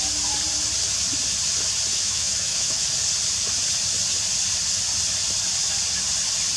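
Steady outdoor background noise: a constant high hiss with a low rumble underneath, with no distinct events.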